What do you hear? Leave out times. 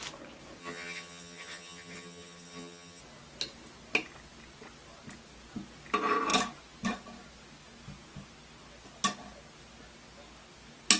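Scattered light clicks and taps from painting things being handled on a table, such as a paintbrush and small plastic paint pots.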